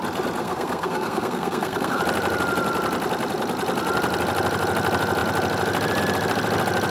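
Husqvarna Viking sewing machine stitching steadily, joining a fabric edge to batting under a bar-guided foot. The machine starts suddenly and runs at an even speed, and a faint steady whine joins about one and a half seconds in.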